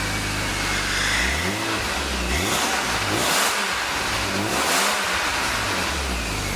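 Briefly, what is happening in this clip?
BMW Z3 engine running through its original, stock exhaust.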